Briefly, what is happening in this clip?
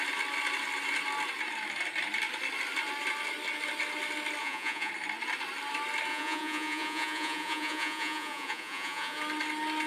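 Philips 750-watt mixer grinder running, grinding coconut pieces to powder in its stainless steel jar.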